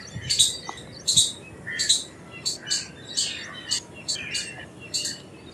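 Indian palm squirrel giving its repeated chirping call: short, sharp, high chirps, about three a second.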